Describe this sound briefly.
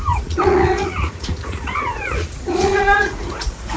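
Four-week-old Ragdoll kittens giving about four short, faint meows.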